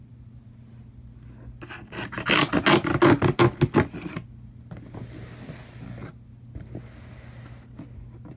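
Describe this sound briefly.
Hands scraping, scratching and rubbing on a cardboard shipping box and its packing tape, in three bouts of rapid scratchy strokes with quieter pauses between, the last bout long.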